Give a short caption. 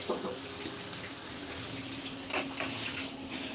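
A steel spoon stirring onions and peas in a kadhai, clinking and scraping against the pan again and again, over the steady sizzle of frying.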